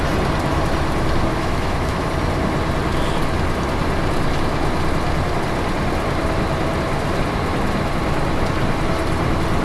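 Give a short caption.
A truck's engine and road noise: a steady low rumble.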